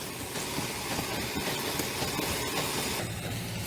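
Concrete pump's engine running steadily while concrete is pumped through the hose, a steady mechanical hum that turns a little more tonal about three seconds in.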